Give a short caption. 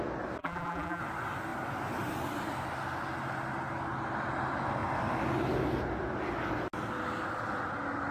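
Steady motorway traffic of lorries and cars passing below, with short truck air-horn toots cutting through.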